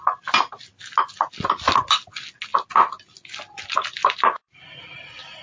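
A kitchen utensil working a wet mixture in a bowl: about a dozen irregular wet taps and plops over some four seconds, which then stop, leaving a faint hiss.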